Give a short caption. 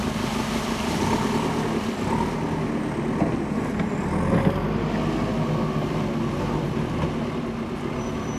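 Heavy truck engines running steadily on a slushy street, with people talking.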